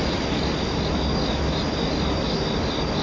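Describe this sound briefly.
Crickets chirping in a fast, even pulse, over a steady low rumble.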